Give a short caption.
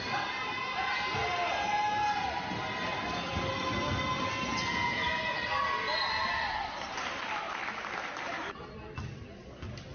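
Basketball dribbled and bouncing on a hardwood gym floor during play, with voices of players and spectators calling out throughout, in a large gym.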